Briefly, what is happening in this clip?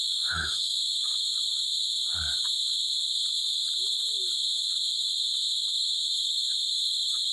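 Steady, loud chorus of forest insects, a continuous high-pitched drone.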